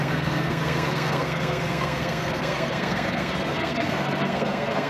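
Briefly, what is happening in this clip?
A regional train hauled by a DB Class 218 diesel-hydraulic locomotive pulling away: coaches rolling over the rails and a low diesel engine drone, dying away gradually as the train recedes.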